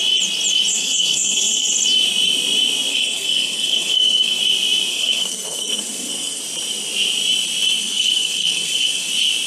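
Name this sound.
insects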